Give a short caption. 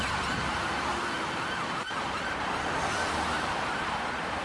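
Emergency vehicle sirens: the Audi A6 Avant doctor car's fast yelp.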